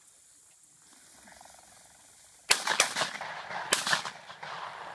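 Shotgun blasts at flying birds: a quick cluster of shots about two and a half seconds in, then a second cluster about a second later, the reports trailing off slowly.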